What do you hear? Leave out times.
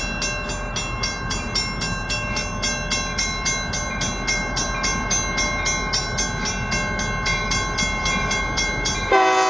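A grade-crossing bell ringing in quick, even strokes over a low rumble.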